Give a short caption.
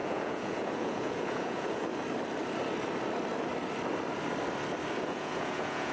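Yamaha ATV engine running steadily while riding a rough dirt track, heard from on board, its note rising and falling a little with the throttle.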